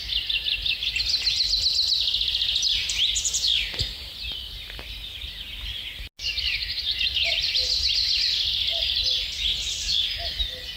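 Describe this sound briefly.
Several songbirds singing faintly in fast trills and chattering phrases, overlapping without a break.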